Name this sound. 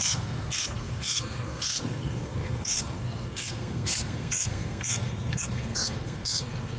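spray paint can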